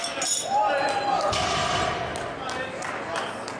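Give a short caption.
Indistinct voices in a large hall.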